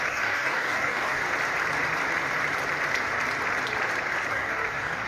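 Audience applauding: steady, dense clapping that thins out and fades over the last second or so.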